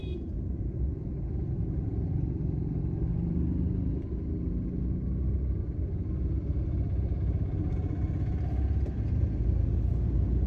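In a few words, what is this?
car interior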